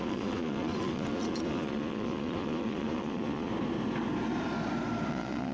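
JCB 3DX backhoe loader's diesel engine running steadily under load as the backhoe digs and lifts soil out of a trench.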